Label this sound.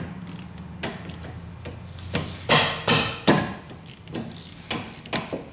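hand tools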